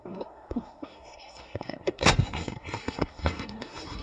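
Rustling and crackling of brush and camera handling noise as someone pushes through bankside vegetation. A dense run of sharp crackles and knocks starts about halfway through, the loudest just after it begins.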